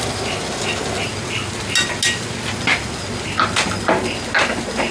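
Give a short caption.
Metal barbecue tongs clicking and clacking against the grill plate and a serving plate as grilled quail are lifted off: a dozen or so sharp, scattered clacks.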